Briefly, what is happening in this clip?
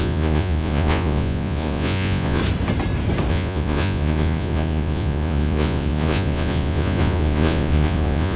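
Freight train of open gondola wagons rolling past: a steady rumble with the clickety-clack of wheelsets knocking over rail joints.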